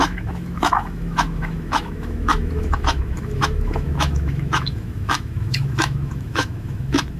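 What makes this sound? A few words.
chewing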